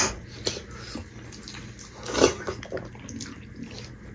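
Mouth-close eating sounds: wet chewing, lip smacks and squelches as dhido is eaten by hand, in a few irregular short smacks and clicks, the loudest about two and a half seconds in.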